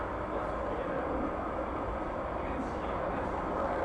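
Steady running noise of a tram in motion, heard from inside its passenger cabin.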